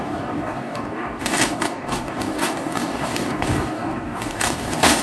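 Plastic bubble wrap crinkling and crackling as it is handled, with irregular sharp clicks and one loud snap near the end.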